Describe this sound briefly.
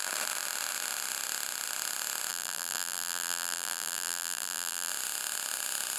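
MIG welding arc on 2 mm steel from a Jasic MIG 160 at its synergic (auto) recommended setting.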